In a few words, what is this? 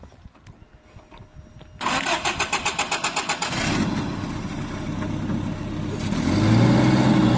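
pickup truck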